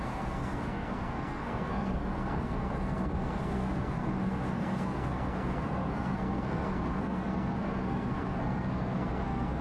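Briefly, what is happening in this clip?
Kintetsu 5200 series electric train heard from inside the car while running along the line: a steady rumble of wheels on rail.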